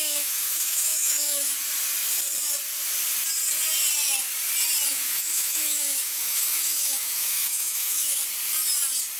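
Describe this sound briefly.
Angle grinder cutting through the metal hog rings that clamp seat upholstery to a steel seat frame. It starts suddenly and runs throughout with a loud hiss, its pitch sagging and recovering again and again as the disc bites and lets go.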